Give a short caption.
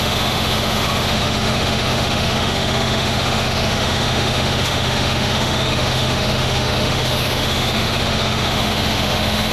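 A vertical bandsaw mill running with a steady, unbroken low hum as a durian-wood timber is fed through and sawn lengthwise.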